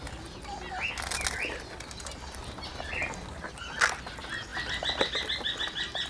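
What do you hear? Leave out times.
A flock of Indian ringneck parakeets feeding at close range: short chirps and squawks with wing flutters and a few sharp clicks.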